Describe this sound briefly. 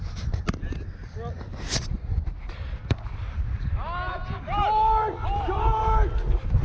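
Wind rumbling on a body-worn action camera's microphone.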